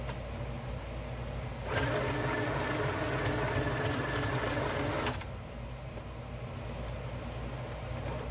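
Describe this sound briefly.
Small electric domestic sewing machine edge-stitching bias binding onto fabric, in two runs.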